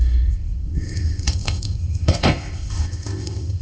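Paper rustling and crinkling as die-cut paper flowers are handled and pushed into a paper cone, with a few light clicks, the loudest about two and a half seconds in, over a steady low hum.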